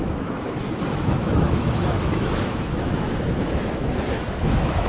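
Wind buffeting the microphone over the steady rush of waves and sea water around a sailing yacht under way.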